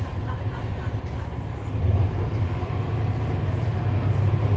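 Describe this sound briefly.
Cummins ISL9 inline-six diesel of a NABI 40-foot transit bus, heard from on board as the bus drives along.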